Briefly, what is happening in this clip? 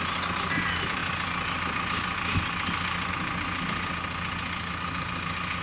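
A tractor engine running steadily in the background, with a few short high clicks.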